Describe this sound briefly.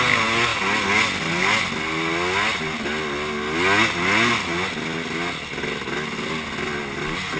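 Honda TRX250R two-stroke sport ATV engine being ridden hard, its pitch rising and falling again and again as the throttle opens and closes.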